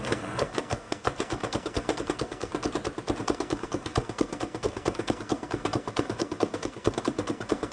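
Hand-pressed plunger food chopper being pumped fast, its blades clacking about five times a second as it chops onion, cilantro and jalapeño. The clacking stops about a second before the end.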